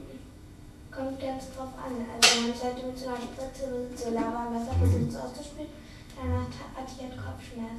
untersuchung beim hals-nasen-ohren-arzt /
examination at the ear, nose and throat doctor (otorhinolaryngologist)